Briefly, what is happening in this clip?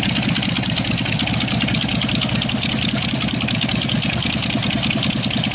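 Car engines running at low speed as show cars drive slowly past.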